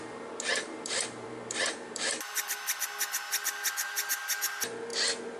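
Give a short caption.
Homemade electrical discharge machining rig running.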